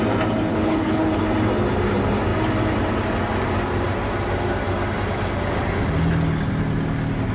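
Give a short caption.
Heavy road-vehicle engines running steadily with road noise, heard from inside a vehicle as a log-laden logging truck passes close by.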